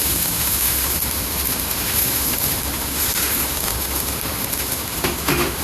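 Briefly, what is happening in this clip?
Boiled potatoes sizzling in oil on a hot gas-grill griddle plate as they are pressed flat, the sizzle swelling louder a couple of times.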